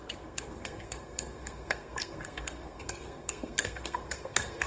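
Metal fork clicking and scraping against a ceramic plate as sugar is beaten into eggs: a faint string of light, irregular clicks.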